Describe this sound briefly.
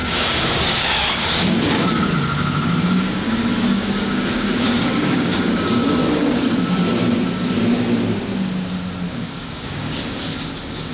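A car driving past, its engine note rising and falling.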